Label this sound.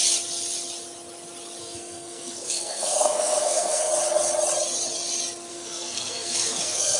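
sanding disc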